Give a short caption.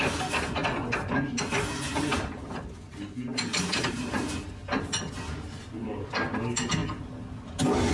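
Metal parts and tools being handled and knocked together at a lathe: irregular clicks, clanks and rattles.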